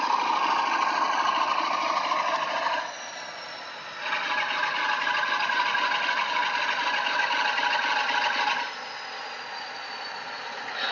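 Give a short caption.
Sound decoder in a model Class 47 playing diesel engine sound through the model's small speaker.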